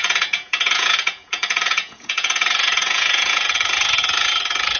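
Geared hand boat winch on an ATV bale unroller being cranked, its ratchet pawl clicking rapidly over the gear teeth. It goes in short spurts with brief pauses at first, then runs steadily from about two seconds in.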